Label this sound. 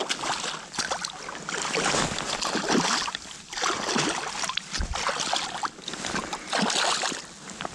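fish splashing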